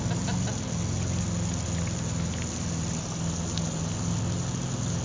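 Water jets from a splash-pad sprinkler hissing and pattering onto the pad and grass, over a steady low machine hum.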